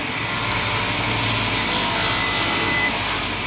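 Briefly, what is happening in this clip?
Sliding table saw running with a steady high whine while a plank is pushed through the blade on the sliding carriage, straightening its edge.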